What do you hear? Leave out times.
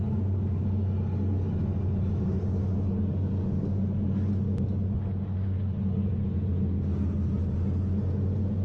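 Electric go-kart's motor humming over a steady rumble.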